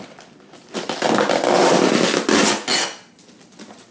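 Clear plastic packaging crinkling and rustling loudly for about two seconds, starting about half a second in, as a plastic-wrapped fishing rod is pulled out of a soft plastic mailer. Lighter crackles of the plastic come before and after.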